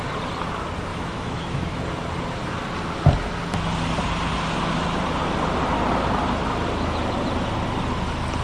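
Steady outdoor background noise with a low hum, and one sharp thump about three seconds in.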